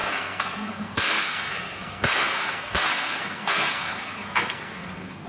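A series of about six sharp metallic bangs, roughly one a second, each trailing off in a bright echo of about half a second in a large factory hall.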